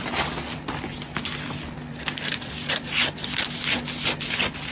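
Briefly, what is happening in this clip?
Scissors cutting out a paper pattern piece: faint runs of snips and paper rustling, broken by short pauses, with one louder rustle late on.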